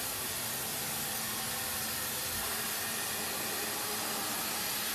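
Aluminium profile CNC drilling-milling machine running with a steady hiss and a faint low hum, its spindle head idle above the clamped profile before cutting.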